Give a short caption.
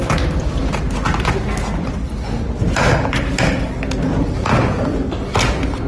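Hoof knife paring the sole of a horse's hoof: irregular short cutting scrapes and sharp clicks at uneven spacing.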